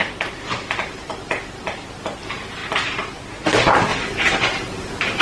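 Pages of a large picture book being leafed through: a run of soft paper flicks and rustles, with one sharper page flap about three and a half seconds in.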